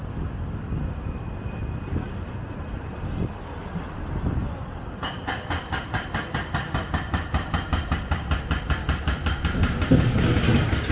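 Low city traffic rumble. About halfway in, a rapid, even ticking starts, about five ticks a second, and grows louder.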